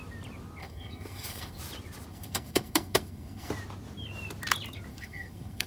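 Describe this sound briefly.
Small birds chirping faintly in the background.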